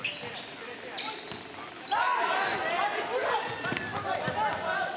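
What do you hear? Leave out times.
A basketball bouncing on a hardwood court during play, amid players' shouts, echoing in a large gym.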